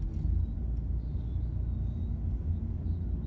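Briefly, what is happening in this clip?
Steady low rumble of a car driving along a road, heard from inside the car.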